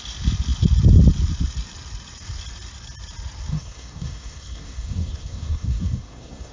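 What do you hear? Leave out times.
Hornby M Series clockwork tinplate locomotive running on garden track.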